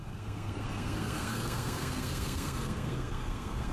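Triumph Trident 660's inline three-cylinder engine running steadily on the road, with wind and road noise. A rushing hiss swells in the middle and fades again about a second before the end.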